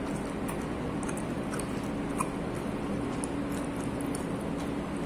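A person chewing a mouthful of soft egg pancake roll (Taiwanese dan bing), with small wet mouth clicks, over a steady low hum.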